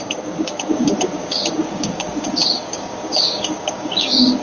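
Light, quick clicking, about four clicks a second, the kind made by a computer mouse or keyboard, with a few short high chirps in between.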